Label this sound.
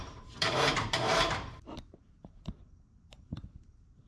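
metal scraping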